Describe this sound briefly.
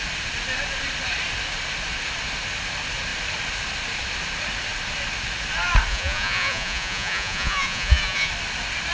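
Water rushing steadily down a rock chute into a pool. Over it, loud shouting from people.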